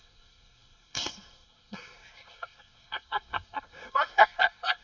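Compound bowfishing bow shot: the string releases with one sharp snap about a second in, followed by a fainter knock just under a second later. From about three seconds in, a man laughs in quick, rhythmic bursts that grow louder.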